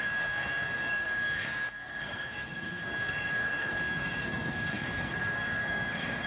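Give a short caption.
Steam-driven sawmill machinery running steadily, with a constant high-pitched whine over a mechanical rumble. A few knocks come as a log is rolled and set on the carriage with cant hooks.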